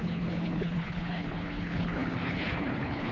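A steady low droning hum made of several held tones, which shift in pitch in small steps a few times.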